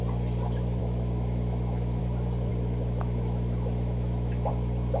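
Steady mains hum of aquarium pumps, filters and power heads running, with a faint hiss of moving water above it.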